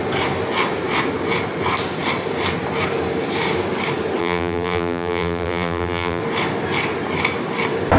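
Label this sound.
clay scraping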